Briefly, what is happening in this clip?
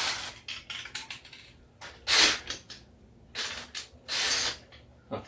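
A cordless drill spinning a spray paint can in a homemade mixer, with the mixing ball (marble) rolling and rattling inside the can as a steady whirring hiss.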